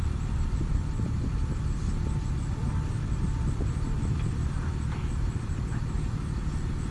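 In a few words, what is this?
truck engine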